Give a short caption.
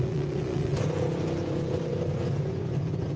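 ATV engine running steadily at an even speed while being ridden.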